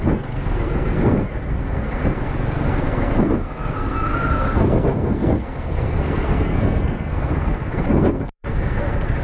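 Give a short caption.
KTM Duke motorcycle's single-cylinder engine running while riding in traffic, with wind buffeting the microphone in gusts.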